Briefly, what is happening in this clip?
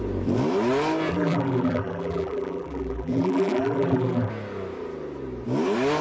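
BMW M3 CS twin-turbo inline-six with a valvetronic catback exhaust, stationary and free-revving.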